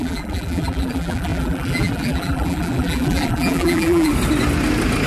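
Maruti Suzuki Gypsy 4x4 driving slowly along a sandy dirt lane, its petrol engine running with the tyres crunching over the dirt, growing gradually louder as it comes close and passes.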